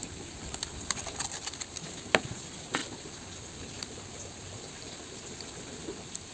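Protective paper film being picked up with a craft knife and peeled off acrylic panels: scattered small clicks, scrapes and paper crackling, with one sharper tick a little over two seconds in.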